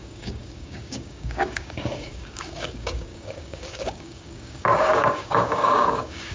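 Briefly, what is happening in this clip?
Slime being squeezed and kneaded by hand, giving soft sticky clicks and small crackling pops.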